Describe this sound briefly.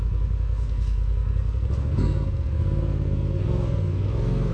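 Side-by-side UTV engine running and revving up and down in short bursts as the machine crawls down a steep rock ledge, with occasional knocks and scrapes of tyres and chassis on the stone.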